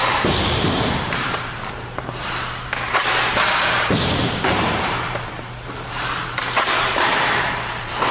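Hockey puck shooting drill: several sharp cracks of stick on puck and puck on goalie pads, with skates scraping the ice between shots, over a steady low hum.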